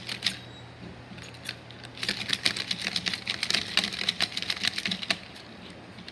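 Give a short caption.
Small plastic toy figures knocked and clacked together in a mock fight: quick flurries of rapid clicks, three of them with short pauses between.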